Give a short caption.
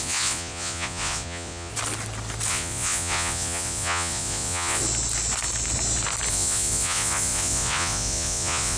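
Footsteps crunching on a gravel trail, step after step throughout.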